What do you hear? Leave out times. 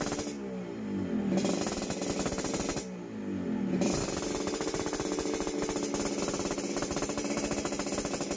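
Tuned Yamaha RX-King 135cc two-stroke single with a kolong kobra expansion-chamber exhaust, running hard on a dyno. The engine note climbs in pitch between several brief dips.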